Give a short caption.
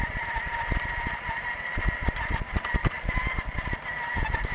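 Electric motor and gear drive of a 1/10-scale Axial Deadbolt RC crawler whining steadily under the onboard camera. The pitch sags briefly a few times as the load changes, over a constant rough clatter of the tyres and chassis on wood chips.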